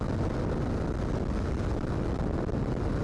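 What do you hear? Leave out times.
Motorcycle riding at road speed, its engine running steadily under a heavy, even rush of wind noise on the microphone.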